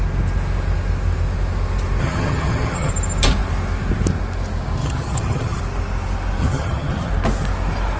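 Engine of heavy lifting equipment running steadily, with a sharp clank about three seconds in and another near seven and a half seconds in.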